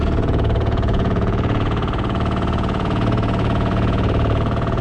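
Fishing boat's engine running steadily under way, a loud, even drone with a rapid regular pulse.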